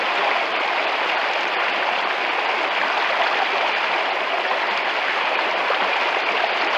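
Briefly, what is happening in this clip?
A brook babbling steadily: an even rush of running water with small splashes, without pauses.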